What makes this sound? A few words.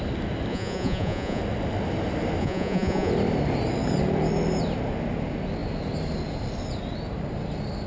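bird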